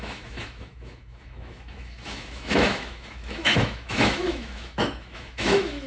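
Pillow being worked into a pillowcase: fabric rustling and handling, with a sharp knock about two and a half seconds in and a few smaller knocks. A few short voice sounds come near the end.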